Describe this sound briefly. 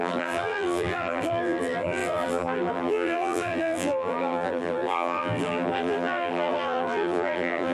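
Speech only: a man talking continuously into a bank of microphones, with other voices chattering around him.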